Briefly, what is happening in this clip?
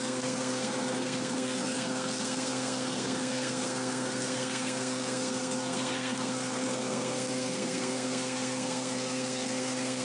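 Vacuum excavation: a steady pitched drone from the suction and pump machinery over the hiss and rush of a high-pressure water jet washing soil loose and slurry being sucked up a large hose.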